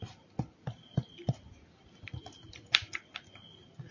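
Sticky slime making faint pops and clicks as it is pulled and peeled away from a surface: a string of short, separate snaps, the loudest about three seconds in.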